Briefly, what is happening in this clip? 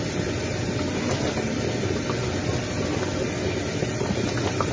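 A shallow pan of watery mixture boiling hard while a wooden spatula stirs it: a steady bubbling hiss with a few faint clicks.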